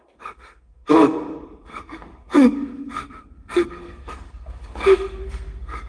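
A man's short, sharp vocal gasps, four of them about a second and a half apart, each dropping in pitch, with small clicks and handling rumble from the phone in between.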